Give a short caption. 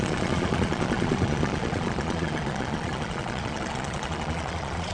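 A small engine running steadily with a fast, even beat, growing slightly fainter.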